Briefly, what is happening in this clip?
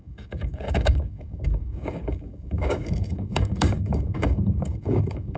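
Gloved hands fitting coil-over shock absorbers onto an RC buggy's aluminium shock tower: irregular clicks and knocks of plastic and metal parts over glove handling noise.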